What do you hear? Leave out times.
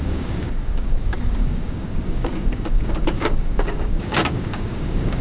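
Wind rumbling on the microphone.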